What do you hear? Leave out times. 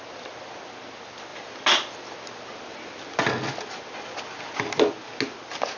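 Handling sounds from a Nikon SB-600 flash unit: scattered clicks of its buttons and sharp knocks and taps as it is picked up, turned and set down on a table.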